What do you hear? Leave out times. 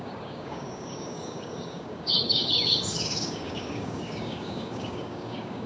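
Wren singing.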